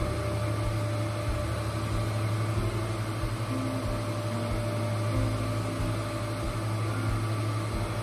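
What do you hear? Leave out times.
Rockwell Delta surface grinder running, its spindle motor and wheel giving a steady low hum.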